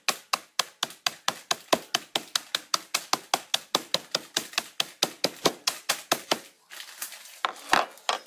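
Rapid, even knocking in the kitchen, about five sharp strikes a second, which stops about six and a half seconds in and gives way to the crinkling of a plastic cookie packet.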